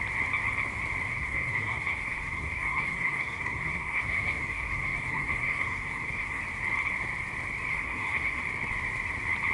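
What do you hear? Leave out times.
A chorus of frogs croaking in a steady, unbroken din.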